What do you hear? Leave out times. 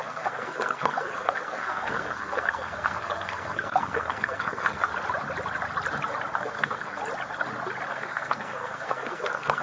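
Shallow river water flowing and rippling over stones, a faint steady babble with fine splashy crackles.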